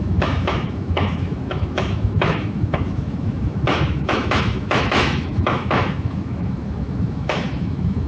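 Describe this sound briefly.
Chalk writing on a blackboard: irregular sharp taps as the chalk strikes the board, some in quick runs of two to four, with brief scratchy strokes between.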